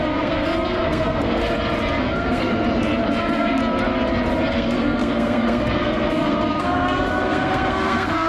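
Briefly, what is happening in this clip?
Several motorcycle engines running together, their pitches wavering and gliding up and down as the revs change.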